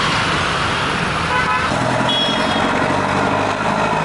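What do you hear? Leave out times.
Busy city street traffic: motorbikes, cars and auto-rickshaws running past.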